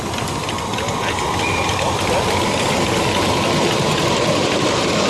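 A 5-inch gauge live-steam model of Rio Grande locomotive No. 491 running along the track, a dense rattling mechanical sound that grows louder as it approaches and cuts off suddenly near the end.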